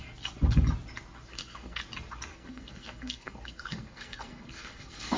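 Close-up mouth sounds of biting into and chewing crispy fried chicken, the breading giving many small crackles. There is a soft thump about a second in and a short breathy hiss near the end.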